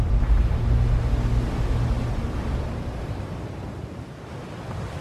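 Rushing ocean surf noise with a deep rumble. It fades to its quietest about four seconds in, then swells again near the end.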